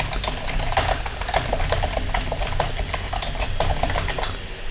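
Typing on a computer keyboard: a quick, irregular run of key clicks that stops about four and a half seconds in.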